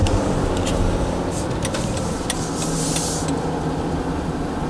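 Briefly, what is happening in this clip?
Mercedes Sprinter van driving through town, heard from inside the cab.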